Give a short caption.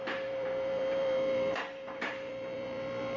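Electric hydraulic pump motor of a car lift running steadily while it raises the car.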